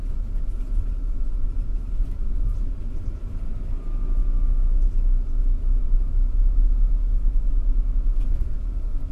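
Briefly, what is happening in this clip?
City bus driving along a street, its engine and road rumble heard steadily from inside the cabin, with a faint thin whine above.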